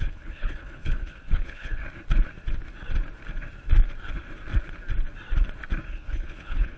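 Running footfalls on forest ground, thudding regularly about two and a half strides a second, heard through a body-worn GoPro.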